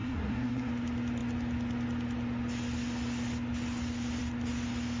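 Airbrush spraying acrylic paint onto a plastic model car body: an air hiss that stops for the first couple of seconds, then resumes in short passes with brief breaks. A steady motor hum runs underneath.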